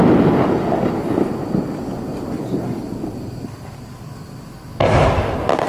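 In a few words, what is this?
firework shell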